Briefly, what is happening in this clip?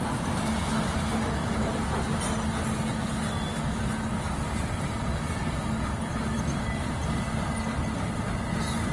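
Freight train cars rolling past at a grade crossing: a steady rumble and clatter of steel wheels on rail, with a constant low hum underneath.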